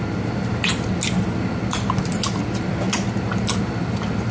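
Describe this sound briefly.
Close-up mouth sounds of someone gnawing and sucking on a turkey leg bone: about ten sharp, wet clicks and smacks at irregular intervals. A steady low hum runs underneath.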